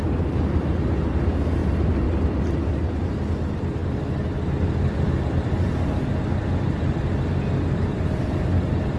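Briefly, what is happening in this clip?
Steady low rumble of heavy engines, unbroken throughout.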